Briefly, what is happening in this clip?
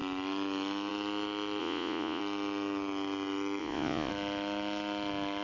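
Gasoline engine and propeller of a large radio-controlled aerobatic model airplane running in flight.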